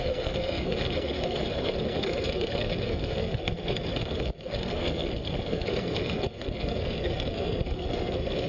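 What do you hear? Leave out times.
Steam locomotive SZ 33 037, a 2-10-0, running at speed: a loud, steady rumble of the running gear and train noise picked up right against the locomotive's side.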